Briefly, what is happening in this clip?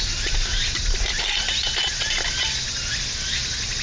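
Insects chirring in a dense, steady chorus, with occasional small clicks and rustles from hands handling twigs and a camping lantern.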